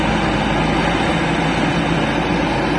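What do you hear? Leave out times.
Diesel engines of a Sonalika tractor and a JCB 3DX backhoe loader running steadily.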